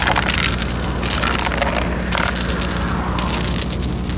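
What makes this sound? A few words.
chain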